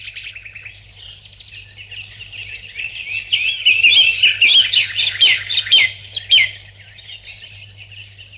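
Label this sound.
birds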